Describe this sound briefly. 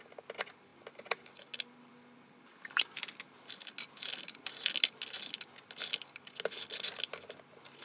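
A cardboard box being handled.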